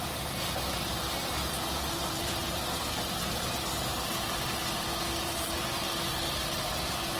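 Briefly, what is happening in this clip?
Steady hum of an idling engine with several held tones.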